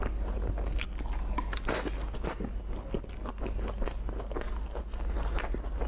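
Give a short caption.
Close-miked biting and chewing of crumb-topped cream puffs, with irregular crisp crunches from the crumbly topping.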